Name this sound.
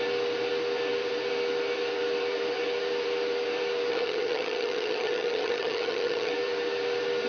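3D printer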